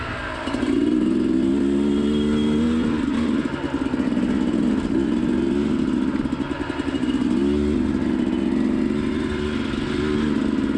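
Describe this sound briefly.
Dirt bike engine being ridden along a trail, the revs climbing and falling over and over as the throttle is opened and closed.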